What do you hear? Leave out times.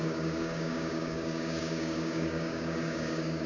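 Motorboat engine running steadily at cruising speed as the boat crosses open sea, with water rushing past the hull and spray from the wake.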